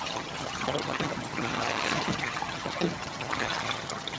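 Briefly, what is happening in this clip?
Kayak paddle strokes swishing and splashing in river water, over a steady hiss of moving water.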